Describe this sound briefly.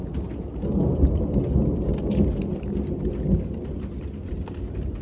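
Rolling thunder.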